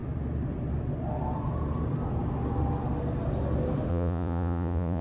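Steady low mechanical hum of kitchen machinery running without a break.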